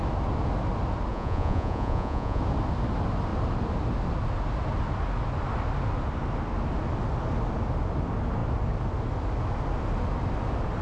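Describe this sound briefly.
Steady, mostly low-pitched running noise of a car driving: engine and tyre noise.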